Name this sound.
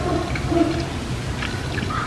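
dog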